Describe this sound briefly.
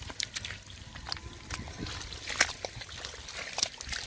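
Hands digging and scooping through thick wet mud: irregular wet squelches, sucking pops and slaps, with muddy water trickling and sloshing.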